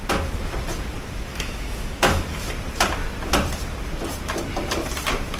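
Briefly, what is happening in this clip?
Hands working on a car door's window frame: scattered light clicks and taps at irregular intervals.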